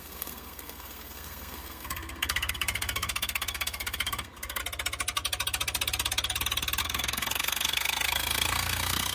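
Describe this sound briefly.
Tractor diesel engine running as the tractor is driven.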